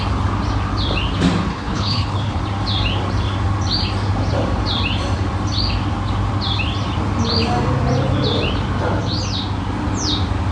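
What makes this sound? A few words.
bird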